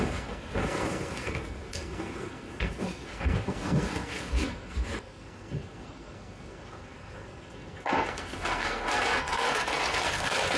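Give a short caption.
Household items being handled, with light rustles and clicks.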